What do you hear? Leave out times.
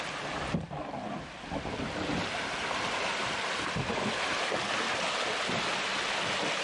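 Water rushing down a series of rocky river cascades, a steady loud hiss, with low thumps and rumbles now and then.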